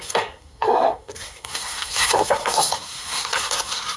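Paper and cardstock being handled and pressed flat by hand on a notebook: soft rustling with a few light taps and clicks.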